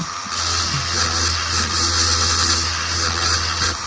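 Small handheld rotary tool running steadily, its bit drilling into a seashell held under water, giving an even hiss over a low motor hum. The water keeps down the shell dust and makes the drill bit last longer.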